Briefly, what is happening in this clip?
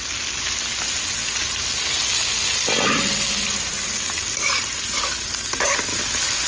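Cumin seeds, garlic and spring onion frying in hot oil in an aluminium pot, sizzling steadily, with a metal spoon scraping and clinking against the pot as it is stirred.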